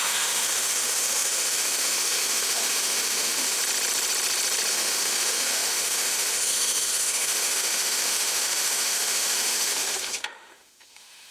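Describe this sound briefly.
Yamaha Majesty YP400 scooter's single-cylinder four-stroke engine heard up close.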